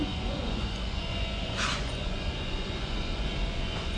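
A steady machine hum with a few high, even whining tones. A short hiss comes about two seconds in.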